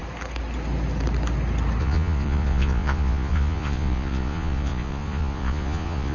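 Steady low rumble of wind buffeting the microphone over the hum of road traffic, with scattered light clicks.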